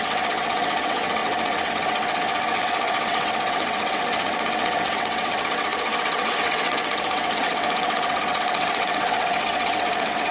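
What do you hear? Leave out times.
Super 8 film projector running: a steady mechanical whirr and chatter from its motor and film advance.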